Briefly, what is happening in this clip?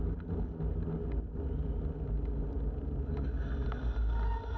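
Strong wind buffeting the microphone of a camera on a moving bicycle, a loud continuous low rumble.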